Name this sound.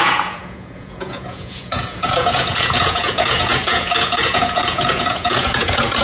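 whisk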